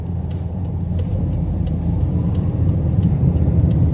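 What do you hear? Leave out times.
A car being driven on the road, heard from inside the cabin.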